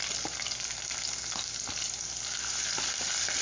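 Hot coconut oil sizzling in a clay curry pot as a paste of crushed dried chillies, shallots and onion is scraped in and stirred, with sharp clicks of the spatula against the plate and pot. The sizzling grows louder in the last second or so.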